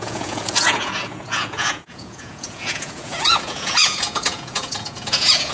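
Red-masked parakeets calling at a feeder: a run of short, shrill calls that sweep up and down in pitch, strongest about three and a half seconds in.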